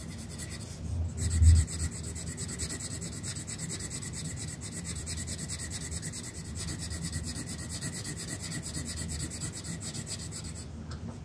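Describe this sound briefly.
Light blue coloured pencil shading on paper, a faint scratchy rasp.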